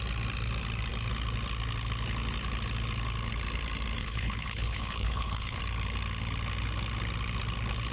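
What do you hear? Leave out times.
Case 800 tractor's propane engine running steadily under load while pulling a plough.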